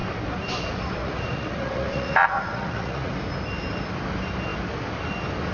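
Steady outdoor background noise with a low hum and faint voices. A short, loud pitched sound comes about two seconds in, and faint short high tones recur throughout.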